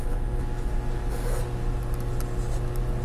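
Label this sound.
drive caddy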